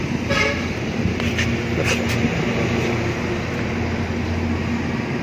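A vehicle engine running steadily, with a brief horn toot just under half a second in and a few light clicks around one and a half seconds in.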